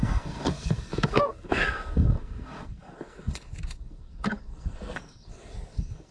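Irregular knocks, rubbing and clicks of fishing gear being handled in an inflatable boat, with a brief squeak about a second in.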